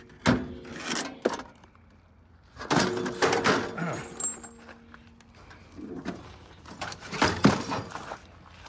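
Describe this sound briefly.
Scrap metal pieces clattering and clanking as they are handled and dropped, in about eight separate bursts. Some pieces ring on briefly after being struck.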